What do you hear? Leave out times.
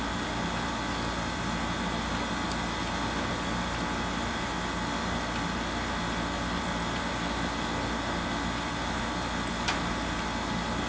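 A steady mechanical hum runs throughout, with a few short sharp clicks and crackles from chewing and handling crusty flatbread.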